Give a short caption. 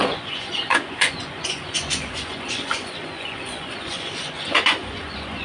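Blue plastic tiffin-box containers and lids clicking and knocking as they are handled.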